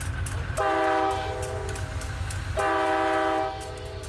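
Diesel locomotive's multi-chime air horn sounding two blasts of about a second each, one about a second in and one near three seconds in, over a steady low rumble.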